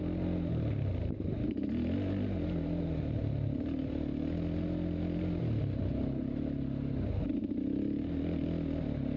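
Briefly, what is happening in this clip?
Yamaha Warrior 350 ATV's single-cylinder four-stroke engine revving up and down over and over under hard riding. Now and then the quad knocks and clatters over the rough trail.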